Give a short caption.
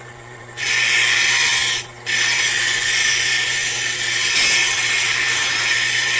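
Steel blade being sharpened on the grinding wheel of a homemade grinder driven by a washing-machine motor: a loud grinding hiss, broken by five short pauses when the blade is lifted off, with the motor's steady hum running underneath.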